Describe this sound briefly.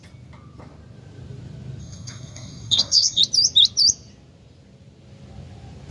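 Cinereous tit (gelatik wingko) singing.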